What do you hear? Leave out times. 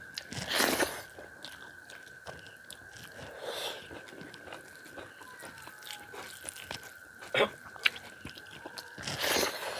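Close-miked eating: a man bites into raw cucumber and chews mouthfuls of rice and chicken chilli eaten by hand.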